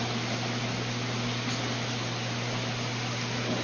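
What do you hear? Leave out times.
Live-seafood holding tanks: water running and aerating in a steady hiss over the constant low hum of their circulation pumps.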